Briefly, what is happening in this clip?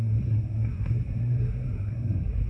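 Outdoor background noise: a steady low rumble with a few faint clicks and brief high chirps.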